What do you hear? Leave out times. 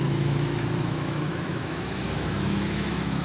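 Motor vehicle engine noise: a steady low rumble that swells and eases several times.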